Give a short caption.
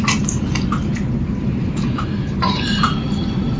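A utensil stirring simmering soup in a large stainless steel stockpot: wet squishing and sloshing with scattered light clicks and scrapes against the pot, over a steady low hum.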